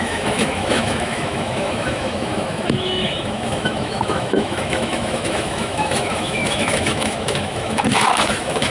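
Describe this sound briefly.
Dry, dusty sand-cement and stony lumps being crumbled by hand, a steady gritty hiss of powder and grit pouring into a basin. Sharp cracks and clicks come several times as lumps break.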